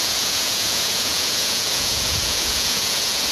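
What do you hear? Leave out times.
Steady rushing hiss of falling water from Nan'an Waterfall, a 50 m cascade, with a few low rumbles underneath.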